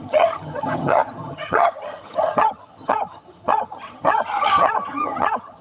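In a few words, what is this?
dog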